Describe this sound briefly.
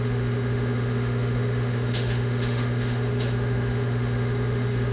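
A steady low mechanical hum with several steady higher tones above it, unchanging throughout.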